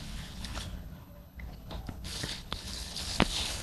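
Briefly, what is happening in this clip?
Cardboard packaging being opened and the tool kit's case slid out of its box.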